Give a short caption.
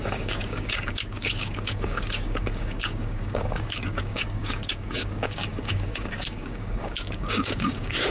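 Close-miked eating sounds: a person biting and chewing soft food, with many quick wet mouth clicks and smacks and a few louder bursts of chewing.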